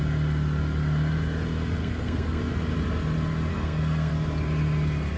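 Side-by-side utility vehicle (UTV) engine running at a steady drone while driving, heard from on board.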